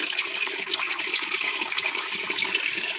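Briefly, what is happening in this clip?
A thin stream of water pouring steadily from a pipe spout in a stone wall, splashing into a shallow pool below.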